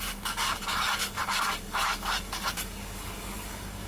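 Marker pen writing letters on cardboard: a quick run of short scratchy strokes that stops about three seconds in.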